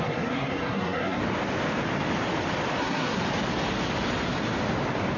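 Steady rushing of water, an even, unbroken noise.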